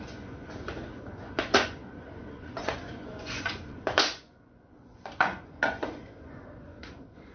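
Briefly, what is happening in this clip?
Irregular clicks, taps and clatter of small tools and hard parts being picked up, set down and handled on a workbench, with a steady low background noise.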